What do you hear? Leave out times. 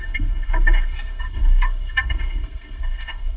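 Loose wooden planks of a makeshift plank bridge knocking and clattering irregularly as a motorbike is wheeled over them.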